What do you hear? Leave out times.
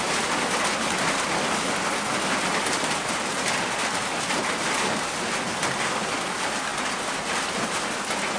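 Steady rain falling during a night thunderstorm, easing slightly, with a few sharp taps of drops.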